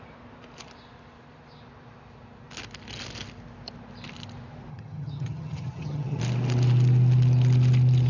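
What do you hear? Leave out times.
Clear plastic bag of small plastic doll accessories crinkling and rustling as it is handled.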